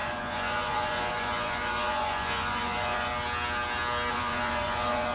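Emergency truck's air horn held in one long steady blast, a chord of several tones, with a siren sweeping underneath.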